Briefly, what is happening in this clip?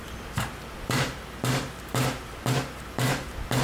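A Gresen hydraulic control valve body being knocked against the bench.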